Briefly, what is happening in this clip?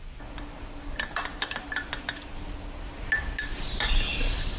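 A soundtrack of sharp clinks and ticks, some in quick pairs, over a faint low hum.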